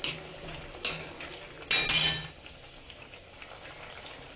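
Wooden spatula stirring thick, simmering curry in an aluminium kadai, with a few light scrapes. About two seconds in come two sharp knocks against the pan, with a brief metallic ring.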